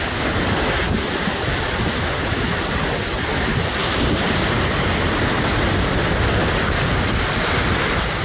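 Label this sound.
ocean waves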